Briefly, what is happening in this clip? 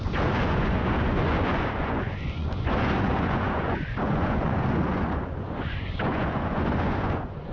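Wind buffeting the microphone of a camera on a road bike riding at speed: a loud, rumbling rush that dips briefly several times.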